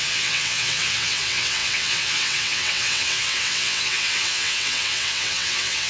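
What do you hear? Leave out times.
Marinated conger eel pieces sizzling steadily as they fry in oil in a pan.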